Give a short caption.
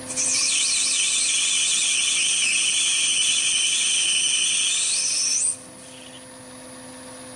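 Brass bar being turned on a Chinese mini lathe.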